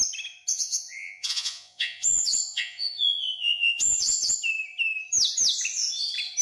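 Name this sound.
songbird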